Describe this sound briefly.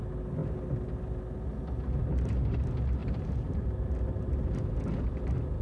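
Car driving on a gravel dirt road, heard from inside the cabin: a steady low rumble of tyres and engine, with scattered clicks and knocks.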